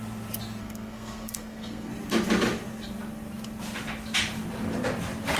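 Tweezers and fingers handling an opened smartphone's circuit board: a few soft scrapes and knocks over a steady low hum, with a heavier thump near the end.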